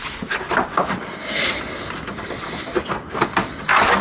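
Scattered light clicks and knocks of a ratchet wrench and hands against a car's underside and a wooden floor as an oil change gets under way, busiest near the end.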